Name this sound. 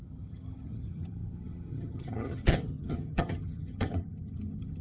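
hum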